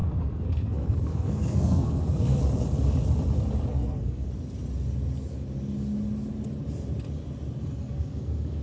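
Car driving along a bumpy road, heard from inside the cabin: a steady low rumble of engine and tyres, louder and rougher in the first half and easing off about halfway through.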